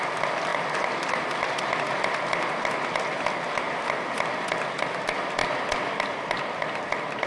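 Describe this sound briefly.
Audience applause.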